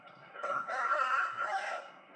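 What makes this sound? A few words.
rooster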